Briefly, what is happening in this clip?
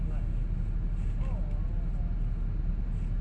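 Steady low rumble of a stationary intercity bus idling, heard from inside its cabin, with faint voices.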